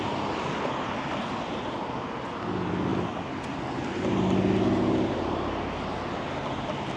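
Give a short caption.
City traffic.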